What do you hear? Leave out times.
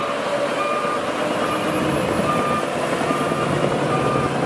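Shantui DH17C2 crawler bulldozer's diesel engine running steadily while it pushes dirt.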